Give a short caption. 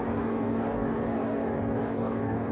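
Steady mechanical hum at one constant pitch.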